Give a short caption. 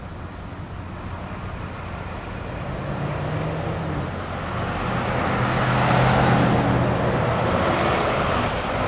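Road traffic passing: several cars go by one after another, each swelling and fading.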